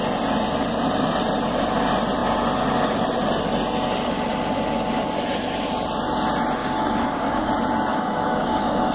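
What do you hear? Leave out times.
Helicopter running close by.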